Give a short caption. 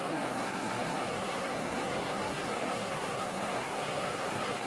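Steady rush of flowing water under a low hum of motor traffic.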